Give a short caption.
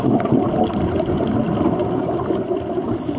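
Scuba diver breathing through a regulator underwater.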